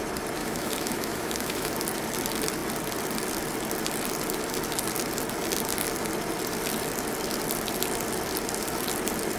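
Hot water poured in a thin stream onto a bed of ground coffee in a paper filter during a hand-drip pour-over: a faint, steady pouring with many fine crackling clicks as the water soaks into the grounds.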